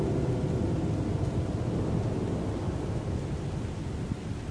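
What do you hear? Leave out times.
Heavy rain pouring down steadily onto a flooded street and garden, its sound mostly deep and low.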